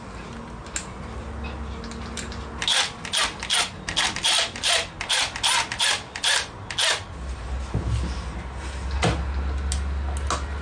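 Cordless impact driver driving screws in a quick series of about a dozen sharp bursts, about three a second, then a low steady hum with a couple of single knocks.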